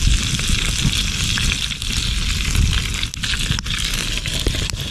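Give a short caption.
Wood campfire of split logs burning, with steady hissing and frequent sharp crackles and pops over a low rumble.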